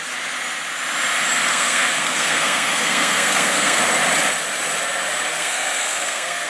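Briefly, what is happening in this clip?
John Deere 9520RX track tractor running under load while pulling a grain cart.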